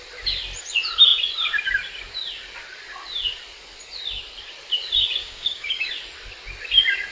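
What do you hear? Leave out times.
Songbirds singing and calling in a forest chorus: many short high chirps and quick falling notes.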